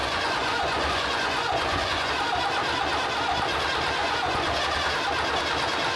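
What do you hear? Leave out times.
David Brown 996 tractor's diesel engine running on its first start after new piston rings were fitted, puffing through the upright exhaust stack.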